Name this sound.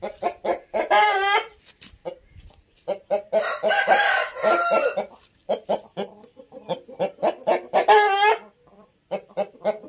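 rooster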